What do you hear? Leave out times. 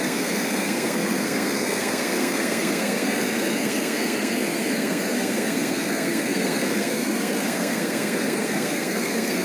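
Steady rush of turbulent water pouring through a dam gate at high water, an even roar with no breaks.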